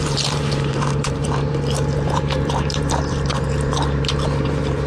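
A person chewing a mouthful of fermented sour pork with its pork skin, rolled in a wild betel leaf, with irregular soft crunching clicks, a few sharper ones. A steady low hum runs underneath.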